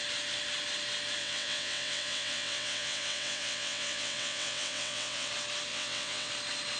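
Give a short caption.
Small vacuum cleaner running steadily with a steady whine, its suction driving a Lego two-cylinder oscillating piston engine.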